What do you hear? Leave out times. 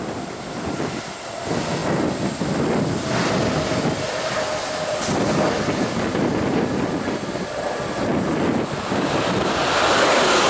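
Boeing 777 freighter's twin GE90 jet engines at takeoff power as it rolls, rotates and lifts off: a steady, loud roar, mixed with wind buffeting the microphone.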